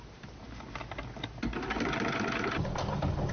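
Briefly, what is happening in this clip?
Electric sewing machine stitching a straight seam in short runs, the needle and feed clicking.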